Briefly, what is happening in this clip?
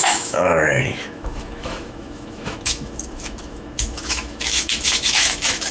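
Half-dollar coins and a coin roll being handled on a table.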